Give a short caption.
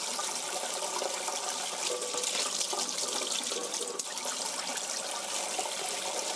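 Kitchen tap running into a stainless steel sink, the stream splashing over raw chicken pieces being rinsed by hand.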